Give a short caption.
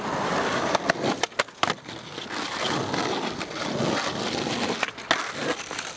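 Skateboard wheels rolling on rough asphalt, broken by repeated sharp clacks of the board: pops, landings, and the deck slapping the pavement.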